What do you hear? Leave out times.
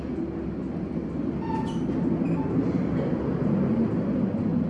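Steady rumbling of a passing vehicle, growing slightly louder.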